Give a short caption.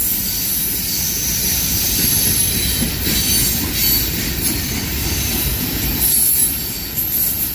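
Covered hopper cars of a freight train rolling past: a steady low rumble of steel wheels on rail, with thin high-pitched wheel squeal that comes and goes.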